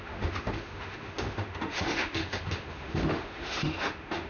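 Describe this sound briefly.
Hands cutting open and handling a cardboard collectibles box.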